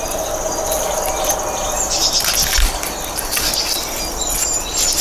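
Insects chirring steadily, with a single dull thump about two and a half seconds in.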